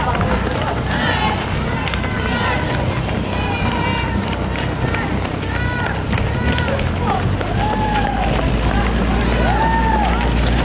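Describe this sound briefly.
Many overlapping voices calling out and chattering among passing race runners, with their running footsteps.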